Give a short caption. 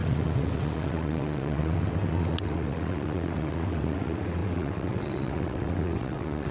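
Steady low drone of a boat's outboard engine running under way on open water.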